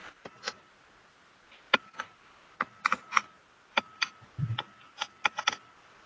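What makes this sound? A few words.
computer clicks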